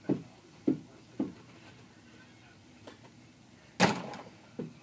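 Rubber ball bouncing on a carpeted floor, three dull thuds about half a second apart. After a pause, a loud knock as the ball drops into a plastic bucket, with a smaller knock just after.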